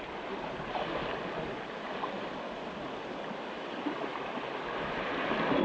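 Small sea waves washing faintly over a pebble beach, with a few light ticks of stones. Near the end a wave builds and breaks, splashing against the stones, the loudest sound.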